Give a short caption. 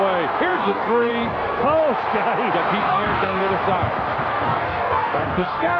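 Basketball game broadcast sound: steady arena crowd noise with voices over it and a ball bouncing on the court.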